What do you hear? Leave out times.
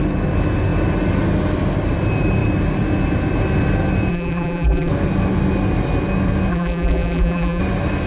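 Liebherr R974 hydraulic crawler excavator working: its large diesel engine drones steadily under load while it digs and swings to dump earth into a dump truck.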